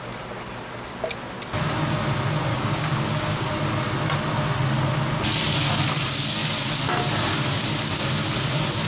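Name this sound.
food processor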